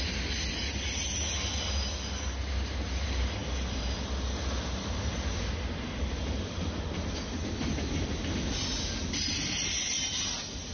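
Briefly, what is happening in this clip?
Double-stack container cars of a freight train rolling past close by: a steady, loud rumble of steel wheels on the rails, with scattered clicks. A thin, high wheel squeal runs through the later part.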